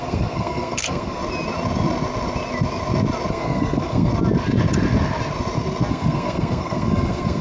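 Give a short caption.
Camera shutters firing: single clicks and quick runs of two or three frames, over a low, uneven rumble.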